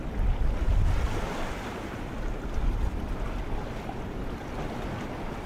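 Sea waves breaking and washing over a low rocky shore, a steady swelling surf. Wind buffets the microphone in low rumbles, strongest about half a second in.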